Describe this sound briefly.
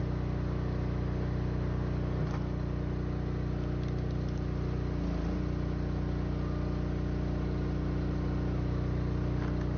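Wolfe Ridge 28-ton high-output log splitter's engine running steadily, its note changing briefly several times as the splitter is worked.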